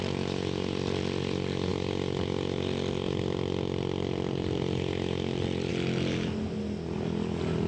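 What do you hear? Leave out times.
Motorcycle engine running steadily while riding along a road.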